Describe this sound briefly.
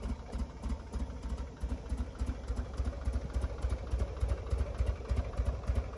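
Buell air-cooled V-twin engines idling with a steady, pulsing beat.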